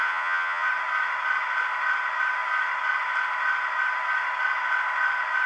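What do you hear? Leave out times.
Soundtraxx Tsunami sound decoders in HO-scale model diesel locomotives playing diesel engine idle sound through their small onboard speakers: a steady, thin drone with no bass and a rapid pulsing.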